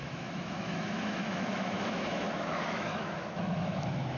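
Ford F450-based armoured truck driving, its Power Stroke diesel V8 running with tyre and road noise; the sound steps up louder about three and a half seconds in.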